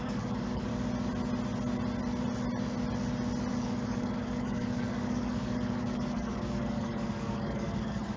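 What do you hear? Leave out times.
Diesel engine of heavy construction equipment running steadily at constant speed, an even low drone.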